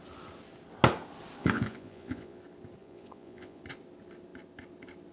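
Steel bolts with nuts threaded on them clinking against each other and knocking down onto a tabletop as they are stood upright: one sharp knock about half a second in, a cluster of metallic clinks just after, then a few light ticks.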